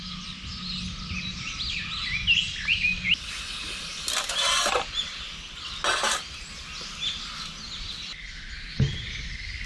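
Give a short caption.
Outdoor ambience with small birds chirping, a few faint clicks and one sharp knock.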